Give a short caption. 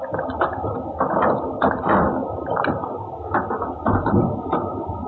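A cat eating food off a plate right by the microphone.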